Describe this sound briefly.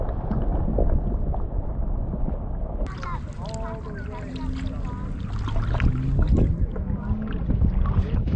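Kayak paddles dipping and splashing in calm water, with drips and knocks against the hulls, over a steady low rumble on the microphone.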